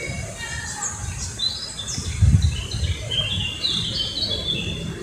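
Small birds chirping in a quick series of short high notes, over a low rumble with a louder low thump about two and a half seconds in.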